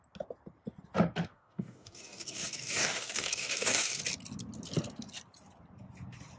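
Packaging being handled: a few light clicks and rustles of a cardboard box, then a couple of seconds of plastic wrap crinkling and tearing as a small 12-volt power adapter is unwrapped, dying down to faint handling noises.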